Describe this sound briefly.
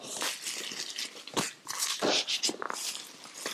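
Plastic bubble-wrap sleeve crinkling and rustling in irregular bursts as an eyeshadow palette is slid into it and handled.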